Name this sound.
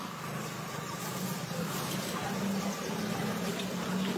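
vehicle engine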